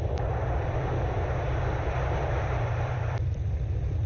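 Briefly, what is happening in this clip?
Off-road vehicle engine running on a rough dirt trail, its level rising and falling with the throttle several times, over a heavy low rumble.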